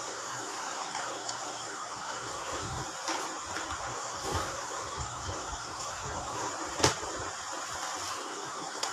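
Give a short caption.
Steady low hiss with a few scattered light taps and knocks from things being handled on a bed.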